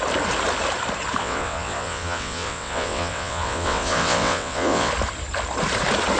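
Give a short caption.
Shallow river water sloshing and splashing around wading legs, with irregular splashes over a continuous rush of water.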